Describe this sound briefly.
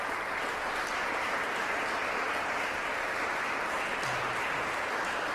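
Applause from a small seated audience, steady and unbroken.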